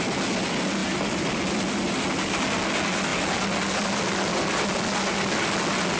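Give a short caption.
Steam-hauled train running, heard from an open window alongside the train: a steady noise of wheels on the rails mixed with wind on the microphone.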